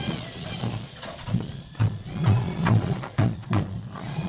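A series of irregular knocks and thumps, about eight in all, loudest in the middle.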